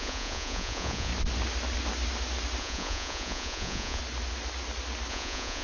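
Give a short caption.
Steady, loud hiss with a constant low hum underneath: the recording's own background noise, with no other sound standing out.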